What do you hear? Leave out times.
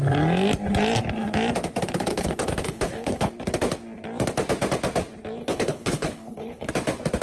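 A tuned car engine revving hard in repeated rising sweeps.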